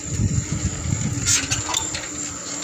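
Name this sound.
bicycle ride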